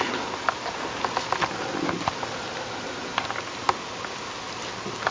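Footsteps crunching and rustling through dry fallen leaves, a scatter of faint irregular crackles.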